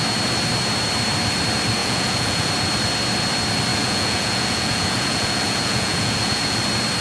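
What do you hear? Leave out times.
Steady drone of a Cessna 172 Skyhawk's piston engine and propeller in level cruise, with the rush of airflow and a thin, steady high-pitched tone over it.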